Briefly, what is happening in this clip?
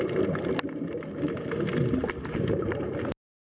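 Muffled underwater rumble and gurgling of a scuba diver's regulator bubbles, heard by a camera submerged close to him.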